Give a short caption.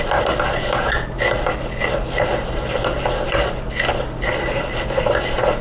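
Small metal spoon stirring coarse Dead Sea salt and mica powder in a small glass bowl. The crystals make a gritty scraping, with frequent sharp clinks of the spoon against the glass.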